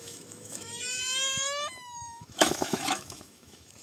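A small child's drawn-out whining cry, rising slowly in pitch about a second in and breaking into a shorter higher wail, then a brief clatter of stones and rubble near the middle.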